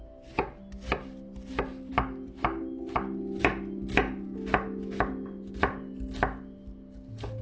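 Chef's knife dicing a peeled onion on an end-grain wooden cutting board: about a dozen sharp chops, roughly two a second, each cut ending with the blade knocking the board.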